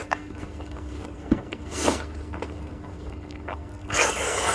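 Close-miked eating: a person biting and chewing a handful of rice and dried fish eaten by hand, with a sharp click a little after a second in, a short burst of mouth noise around two seconds, and a louder, longer burst near the end as the next handful goes into the mouth. A steady low hum runs underneath.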